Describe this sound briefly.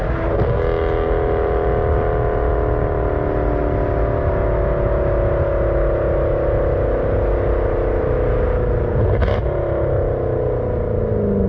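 Car engine running while the car is driven.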